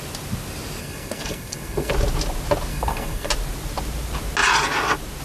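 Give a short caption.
Kitchen handling sounds: metal tongs clicking against a roasting tray and plate, with scattered light knocks as things are set down.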